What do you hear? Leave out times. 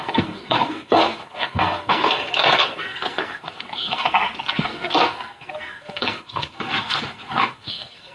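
Cardboard retail box and plastic packaging being opened and handled by hand.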